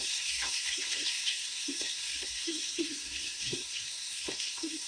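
Sliced onions sizzling in hot oil and ghee in a cooking pot: a steady hiss with small scattered bubbling pops.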